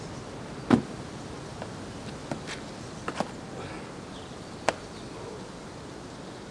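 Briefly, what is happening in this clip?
A climber's hands and climbing shoes knocking and scraping against sandstone during a boulder problem: a few sharp knocks.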